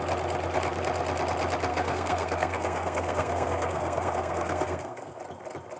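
Domestic sewing machine running steadily at speed, stitching through a quilt sandwich during ruler-foot machine quilting, with a fast, even needle beat; it stops near the end.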